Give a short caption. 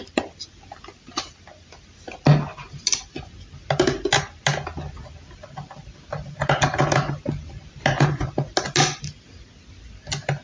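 Small plastic toy pieces being handled and set down on a table: scattered clicks, taps and short scratchy rustles.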